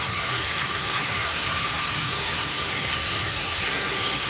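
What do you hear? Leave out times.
Model diesel railcar running along layout track: a steady hiss of wheels on rail with a thin, steady motor whine.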